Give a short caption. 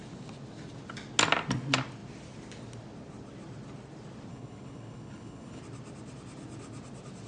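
Coloured pencil scratching faintly on paper.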